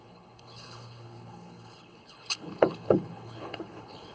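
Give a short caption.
Iron wire and a steel rod mandrel being handled in a wooden coil-winding jig.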